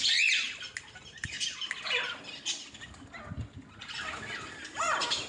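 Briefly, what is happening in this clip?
Birds calling.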